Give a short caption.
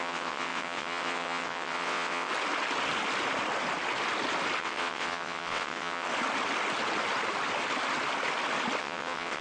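Shallow stream pouring over a low rock ledge in a small cascade: a steady, unbroken rush of water.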